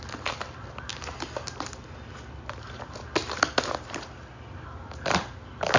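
White fluffy slime made with shaving cream being stretched, pulled and pressed by hand, giving irregular squishy pops and crackles. The crackles bunch up about three and a half seconds in and again near the end.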